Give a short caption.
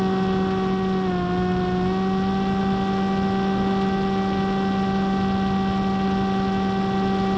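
Electric motor and pusher propeller of an F-27 Stryker RC flying wing, heard from its onboard camera: a steady pitched hum over a hiss.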